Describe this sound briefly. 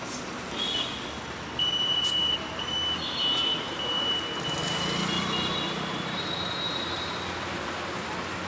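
Busy road traffic running steadily.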